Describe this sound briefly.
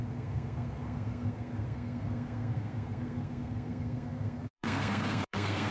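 Meat-stuffed bitter gourd slices frying in a pan: a steady sizzling hiss over a low hum.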